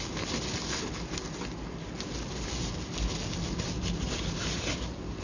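Bubble-wrap plastic crinkling and rustling as it is handled and pulled off a flexible faucet extension hose, a dense run of small crackles that dies away about five seconds in.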